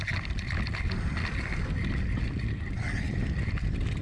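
Mountain bike ridden on a dirt trail: wind rumbling on the handlebar-mounted camera's microphone, with quick irregular clicks and rattles from the bike over the ground.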